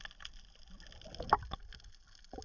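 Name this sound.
water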